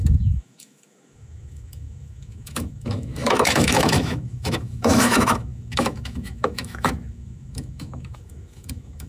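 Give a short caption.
Small clicks and rattles of hands and metal tweezers working wire connectors into a 3D printer's toolhead board and pressing the wires into the plastic wire organizer.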